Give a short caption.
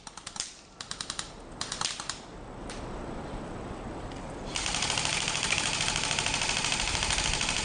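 Airsoft guns firing across the field: scattered single shots throughout.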